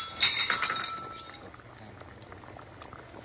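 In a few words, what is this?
simmering stew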